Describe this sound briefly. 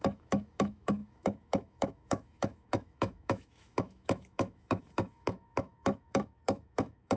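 Rubber mallet striking a wooden hot-tub stave.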